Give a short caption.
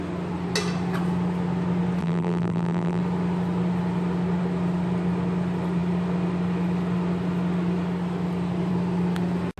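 Steady, loud electric hum of a kitchen appliance's motor.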